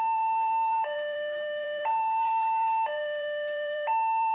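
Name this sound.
crossing siren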